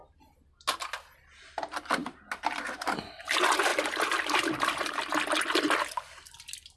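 Foamy soapy water sloshing and splashing in a metal basin as it is swirled, starting about half a second in, busiest in the middle and dying away near the end.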